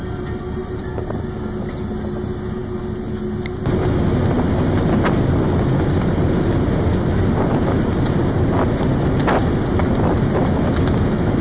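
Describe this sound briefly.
Icebreaker's engine humming steadily under the rush of water along the hull.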